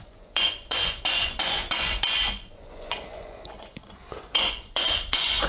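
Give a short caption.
Hammer striking a steel socket to drive a sealed swing arm bearing into the pivot bore of a 1983 BMW R80ST monoshock swing arm, metal on metal with a ringing note.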